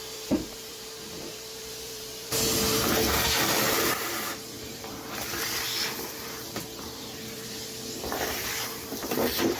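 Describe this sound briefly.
Henry canister vacuum running with a steady motor hum while its wand nozzle sucks along carpeted stair treads.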